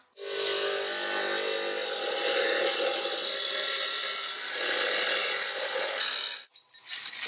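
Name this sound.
ultrasonic cleaner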